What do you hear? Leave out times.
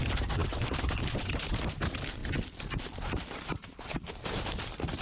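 A tracking dog trotting and running through dry fallen leaves, heard from a camera on its collar.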